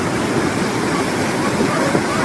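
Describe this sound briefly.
Huaico, a debris flow of mud and stones, rushing steadily downhill through a street with an unbroken churning noise of fast, heavy water.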